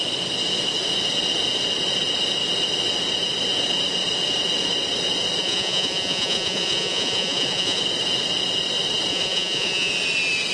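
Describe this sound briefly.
Twin Klimov RD-33 turbofans of a MiG-29 Fulcrum running at ground idle.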